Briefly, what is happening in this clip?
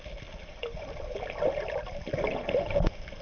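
Muffled underwater water noise with gurgling and sloshing, heard through an underwater camera.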